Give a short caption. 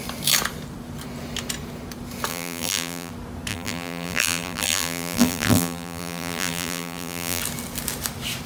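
Matted hair being cut and pulled off a robot vacuum's brush roll: irregular short snipping, tearing and scraping sounds.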